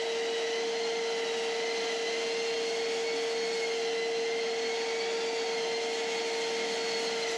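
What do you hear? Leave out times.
Long-reach 'giraffe' drywall sander running continuously with its dust extraction: a loud, steady motor hum with a higher whine that wavers slightly in pitch as the sanding head is worked over the wall.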